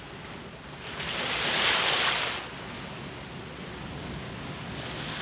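Rough sea surf: a wave breaks with a loud rush of spray about a second in, then a smaller one near the end, over a steady low rumble of water.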